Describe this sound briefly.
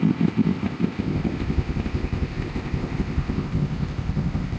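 A vehicle engine idling close by, running steadily with a fast, even low throb.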